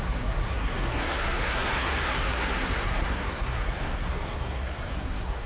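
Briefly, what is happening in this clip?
Steady rushing noise with a heavy low rumble: wind and rotor wash on the microphone of a camera carried aloft by a quadcopter drone.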